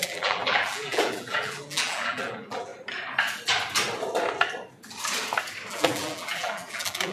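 Backgammon dice clattering down a plastic dice tower onto the board, then checkers being picked up and set down with a run of sharp clicks and knocks.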